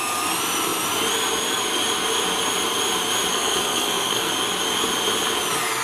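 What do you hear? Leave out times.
Electric stand mixer with a flat beater running through cake batter in a steel bowl.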